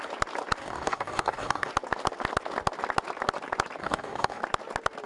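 A crowd applauding: many people clapping their hands together in a dense, steady patter of handclaps.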